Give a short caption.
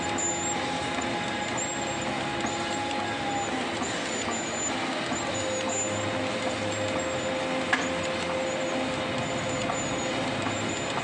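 Milling machine running as a tap cuts threads into a hole in a heavy steel workpiece, over steady workshop machinery noise.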